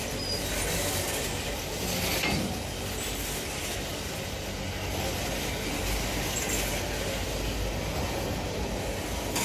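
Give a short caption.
Empty steel ore wagons of a freight train rolling past at close range: a steady rumble and rattle of wheels on rail.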